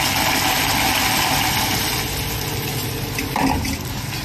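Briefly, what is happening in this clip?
Wooden spatula stirring hot jaggery syrup and ghee in a steel pan just taken off the heat, the syrup sizzling softly and easing off.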